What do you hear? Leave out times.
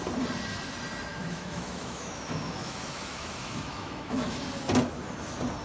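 500-ton hydraulic jigsaw-puzzle die-cutting press running through its automatic cycle.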